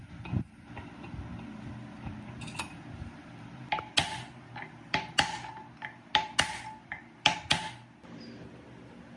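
Hammer blows on a wooden block tapping an electric motor's end cover down into place on the housing: a run of about ten sharp knocks, each with a short ring, from about the middle of the clip to near the end. A few lighter clicks of metal tools come first.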